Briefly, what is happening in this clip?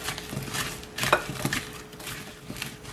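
A spatula tossing oiled, seasoned raw potato slices in a glass bowl: irregular soft scrapes, slaps and taps against the glass.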